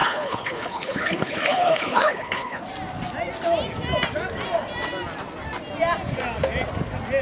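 Several people's voices calling out and chattering at once, with no clear words.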